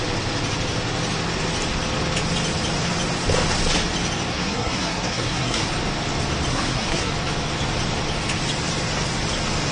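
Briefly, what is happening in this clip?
Steady drone of a route bus's engine and tyres heard inside the cabin at the front while it drives along, with a strong low hum.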